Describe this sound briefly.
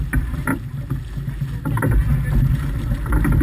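Sailing yacht under way: water rushing along the hull and wind on the microphone, with scattered sharp knocks from the boat.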